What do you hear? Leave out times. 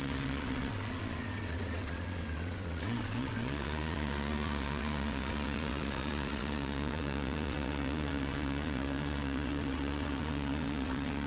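Engine of a 2005 Polaris Sportsman MV7 military ATV running steadily while riding.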